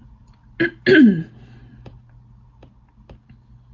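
Stylus tip tapping on an iPad's glass screen, a few light single clicks spaced roughly half a second to a second apart. About a second in, a brief vocal sound from the user, a quick catch and then a louder sound dropping in pitch, is the loudest thing heard.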